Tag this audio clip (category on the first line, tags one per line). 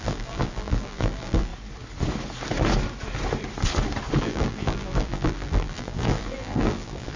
Sound effects > Animals
Birds-flying
bigger-bird
Flapping-wings